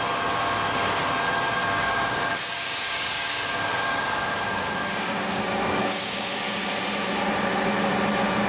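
2005 NTC ZV5000 4-axis vertical machining center running a cut under coolant spray: a steady loud hiss with several steady machine tones on top. The sound changes abruptly about two seconds in and again near six seconds in.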